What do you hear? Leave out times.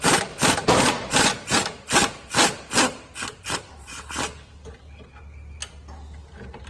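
Wrench working the nut on a car's front sway bar link.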